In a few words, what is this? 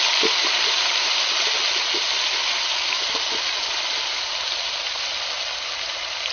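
frying oil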